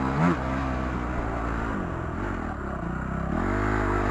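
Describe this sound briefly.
Dirt bike engine running under changing throttle on a trail ride, its note climbing and dropping.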